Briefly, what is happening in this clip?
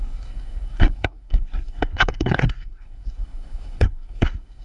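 A bull terrier puppy playing with a GoPro close to its microphone: irregular sharp knocks and crunching scrapes against the camera, with three short, rough rushes of noise.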